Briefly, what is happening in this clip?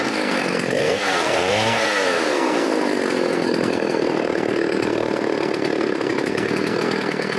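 A 1979 Partner S55 55cc two-stroke chainsaw running and being revved to warm it up. It gives several quick throttle blips that rise and fall.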